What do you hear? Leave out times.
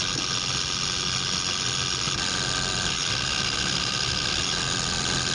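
Yaskawa 400 W AC servo motors running a simple test program.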